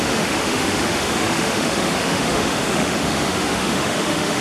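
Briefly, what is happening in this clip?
Haew Narok waterfall's steady, even rush of falling water, unbroken throughout.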